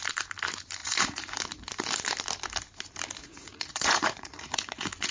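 Foil trading-card pack wrapper crinkling and tearing as it is ripped open by hand: a dense run of irregular crackles, loudest a little before four seconds in, ending in a sharp rip.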